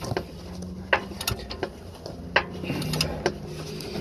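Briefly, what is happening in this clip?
Ratchet wrench clicking in quick runs, with small metal tool clinks, as the canister oil filter housing is worked loose.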